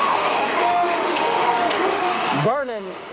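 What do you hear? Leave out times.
Football stadium crowd, many voices shouting and chattering at once.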